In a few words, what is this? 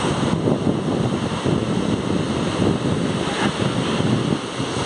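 surf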